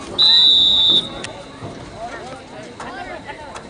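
A referee's whistle gives one steady, high-pitched blast of under a second, shortly after the start, over the voices of the crowd and sidelines.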